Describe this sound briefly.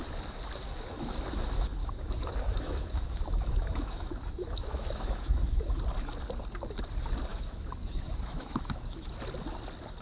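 Water lapping and splashing against an inflatable drop-stitch kayak as it is paddled across a lake, with wind buffeting the microphone in a low rumble.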